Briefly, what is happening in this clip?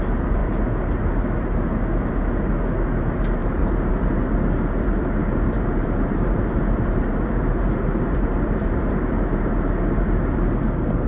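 Steady cabin roar of an airliner in cruise, a Starlux Airbus A350-1000: a low, even rumble of engine and airflow noise with no breaks.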